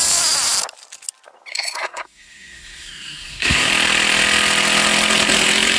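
A DeWalt cordless drill with a step bit bores through PVC pipe for about a second. A little past halfway a steady machine drone with a rushing noise starts suddenly and runs on, after a fainter whine that falls in pitch.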